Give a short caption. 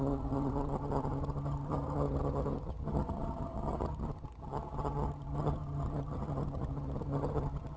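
Porsche Cayman R's 3.4-litre flat-six engine at speed on track, heard from inside the cabin, its revs rising and falling through corners and straights, with a few brief dips in the note.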